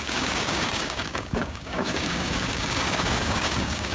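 Plastic bags, paper and dry leaves rustling and crinkling as the trash is disturbed, with a few sharper crackles.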